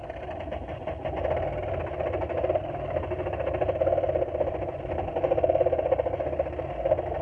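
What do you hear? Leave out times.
Porter Cable scroll saw running and cutting sheet wood: a steady motor hum with the blade's fast reciprocating chatter.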